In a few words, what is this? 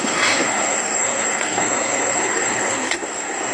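insects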